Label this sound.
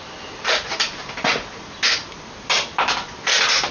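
air rifle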